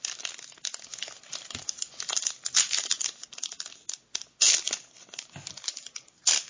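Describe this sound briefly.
Foil Pokémon booster pack wrapper being crinkled and torn open by hand: irregular crackling and tearing.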